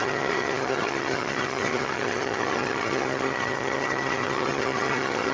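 Standby diesel generator running steadily under power: a loud, even engine drone with a steady tone in it.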